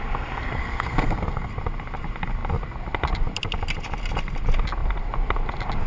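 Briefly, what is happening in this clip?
Steady wind and road noise from a Mongoose bicycle being ridden on asphalt, heard through a bike-mounted GoPro.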